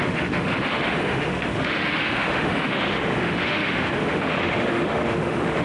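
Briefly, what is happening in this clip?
Battle sounds on a 1942 film soundtrack.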